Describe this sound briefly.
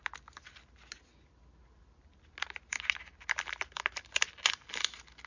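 Kinder Joy egg packaging handled by hand: the foil seal on the plastic half-shell peeled and the plastic crinkled.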